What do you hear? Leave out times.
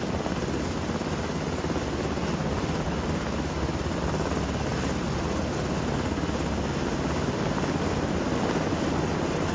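Helicopter hovering overhead during a hoist rescue, its rotor and engine running steadily and loud.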